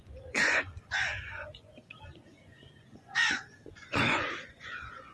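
Crows cawing: about five short, harsh caws, loosely in pairs, with gaps between them.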